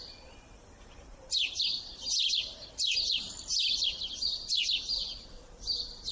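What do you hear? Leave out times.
Small songbird chirping: rapid runs of sharp, high tweets in repeated phrases broken by short pauses.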